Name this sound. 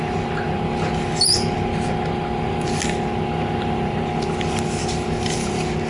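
room hum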